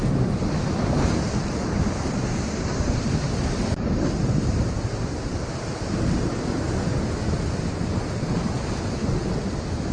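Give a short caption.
Ocean surf breaking and washing over shoreline rocks in a steady wash of noise, with wind buffeting the microphone.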